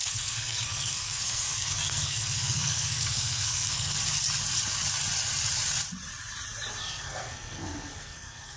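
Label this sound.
rumble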